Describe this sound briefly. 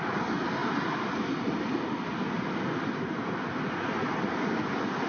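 Steady rushing jet noise from the CFM56 turbofan engines of an Airbus A321-212 on final approach with its landing gear down, holding an even level.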